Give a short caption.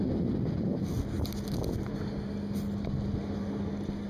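Wind buffeting the microphone over the river water.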